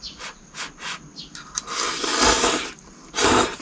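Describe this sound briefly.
A person slurping hot instant ramen noodles in a series of breathy slurps.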